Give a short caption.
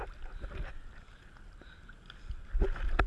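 Seawater sloshing and slapping against a surfboard's nose right at the microphone, over a heavy low rumble.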